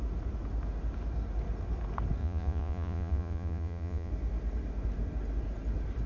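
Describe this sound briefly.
Diesel freight locomotives of a Union Pacific manifest train running on a downgrade, a steady low rumble throughout.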